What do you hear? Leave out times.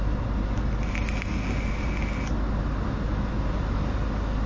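Mercedes-Benz Actros L truck on the move: a steady low engine and road rumble, with a few brief swells of rushing noise.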